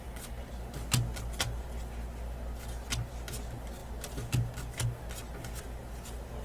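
Trading cards being handled and set down: scattered light clicks and taps over a steady low hum.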